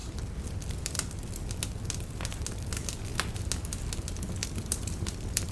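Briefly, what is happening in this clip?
Wood fire crackling: irregular sharp pops and snaps over a steady low background.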